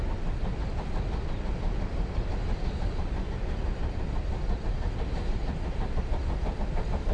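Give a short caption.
Furka Steam Railway's steam locomotive working uphill toward the listener and passing close by.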